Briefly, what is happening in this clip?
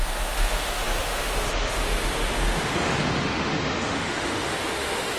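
A steady rushing hiss like static.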